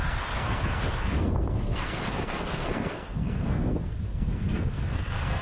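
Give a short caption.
Wind buffeting an action camera's microphone together with skis scraping and hissing over packed snow on a fast descent.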